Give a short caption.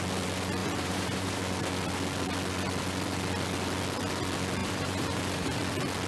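Small ground-effect craft's engine and propeller running at a steady cruising drone, under a loud, even rush of wind.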